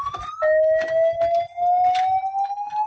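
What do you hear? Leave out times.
Fire alarm voice-evacuation system sounding its slow-whoop alert tone.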